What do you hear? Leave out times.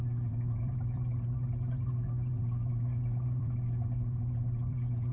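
Steady low hum and constant water rush inside an aquarium, heard through a camera sitting underwater in the tank. The level stays even throughout.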